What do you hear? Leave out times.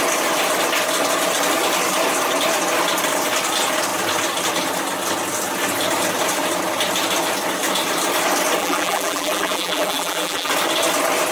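Workshop metalworking noise in several edited pieces.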